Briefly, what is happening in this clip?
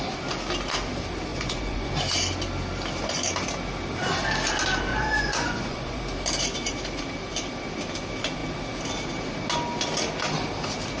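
Sharp metal clinks and knocks, a few spread-out taps, as an Organ Sport V5 chicken-pipe muffler canister is slid and worked onto its steel elbow pipe.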